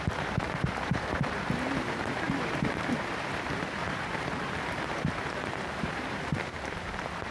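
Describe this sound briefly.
Footballs being kicked during a training drill.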